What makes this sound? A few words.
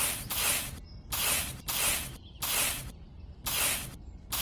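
hoe in sand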